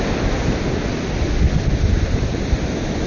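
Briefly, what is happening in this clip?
Rough sea surf breaking on a sandy beach: a steady wash of waves that swells louder a few times, with wind buffeting the microphone.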